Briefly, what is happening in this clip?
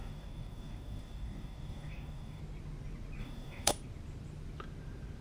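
Light clicks and taps of plastic model-kit parts and a glue brush applicator being handled.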